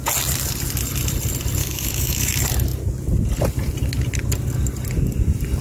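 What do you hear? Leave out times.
Wind rumbling on the microphone.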